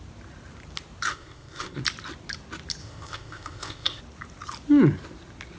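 Close-up eating sounds: wet chewing, lip smacks and finger-sucking clicks from a person eating a chili cheese coney with their fingers. About five seconds in comes a short hum of the voice that falls in pitch, the loudest sound.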